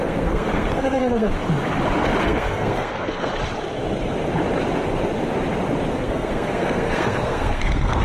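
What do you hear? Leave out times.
Fast, shallow river water rushing and splashing against legs and boots dragged through it, with wind buffeting the microphone.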